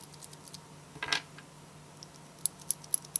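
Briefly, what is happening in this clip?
A broken Cherry MX Blue keyboard switch pressed repeatedly gives only faint ticks, with no proper click.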